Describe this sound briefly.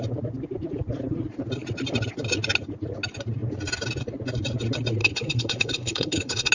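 Metal spoon scraping and clicking against a plate tipped up to the mouth while eating.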